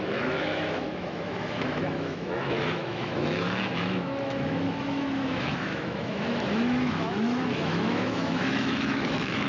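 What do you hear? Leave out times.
Off-road race car engines revving up and down again and again as the vehicles run the course.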